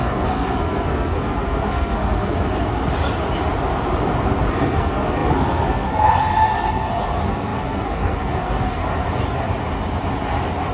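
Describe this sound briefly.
Running noise heard from inside a Tokyo Metro 05 series subway car: a steady rumble of wheels on rail and traction equipment as the train travels.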